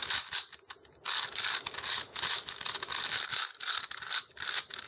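Plastic layers of a 4x4 Rubik's Cube being turned by hand: a quick run of clicks and scraping, with a short pause about half a second in.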